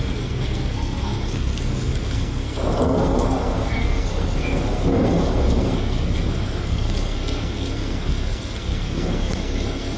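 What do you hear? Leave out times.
Steady rain hiss over a low rumble.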